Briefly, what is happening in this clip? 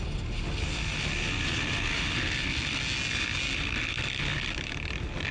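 A pack of motocross bikes racing past together.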